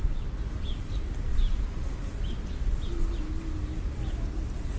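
Small birds chirping: short high notes repeating every half second or so, over a steady low rumble.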